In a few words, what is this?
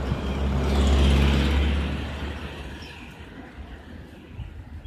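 passing vehicle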